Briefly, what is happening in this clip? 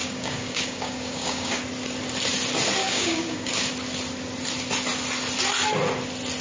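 Plastic goodie bags and foil snack packets crinkling and rustling in irregular bursts as they are handled and packed, over a steady low hum.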